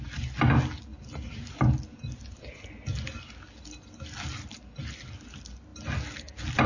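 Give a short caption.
Silicone spatula stirring a thick, wet paste of ground hazelnuts, butter and honey in a glass bowl: squelching and scraping, with several sharp knocks of the spatula against the glass.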